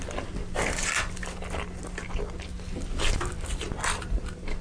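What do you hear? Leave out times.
Close-miked eating of pizza.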